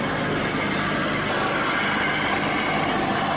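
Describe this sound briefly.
Steady diesel truck engine sound from 1/14-scale RC trucks, most likely their engine-sound units, as the trucks drive around the course.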